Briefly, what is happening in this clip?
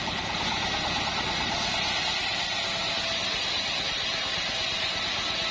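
Homemade bandsaw mill running steadily, its blade ripping a long wooden strip fed along the roller table.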